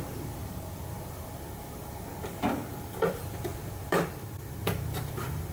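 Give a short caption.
Wooden knocks, taps and a short scrape as an old wooden toy box and its lid are handled, over a low steady hum. The knocks come in small clusters.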